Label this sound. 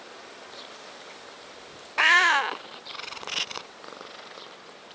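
cat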